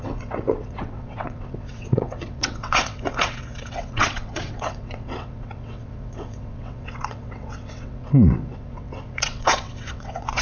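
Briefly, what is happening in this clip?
Close-miked chewing of crusty pizza crust: crisp crunches and wet mouth sounds at irregular intervals.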